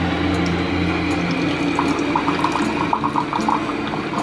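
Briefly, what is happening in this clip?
Coway CHP-7200N direct-flow water purifier pouring a thin stream of water into a ceramic mug.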